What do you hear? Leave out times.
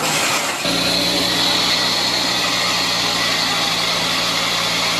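The engine driving an old circular sawmill, sounding like a truck engine, runs steadily at idle.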